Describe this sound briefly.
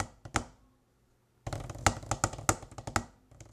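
Drumsticks tapping out a drum score on a practice pad.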